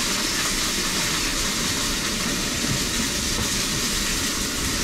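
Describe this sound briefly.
Steady hiss of background noise.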